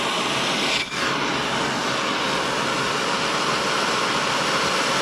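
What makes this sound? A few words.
gas torch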